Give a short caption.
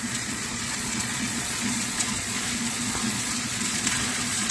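Eggs and slices of sucuk sausage frying in a non-stick pan: a steady sizzle with fine crackling.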